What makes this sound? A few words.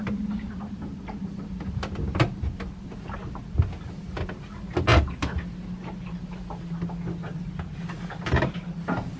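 footsteps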